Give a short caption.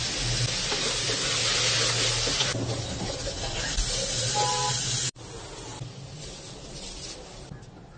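A spoon scraping and knocking against the inside of an aluminium pressure-cooker pot while vegetables and spices are stirred.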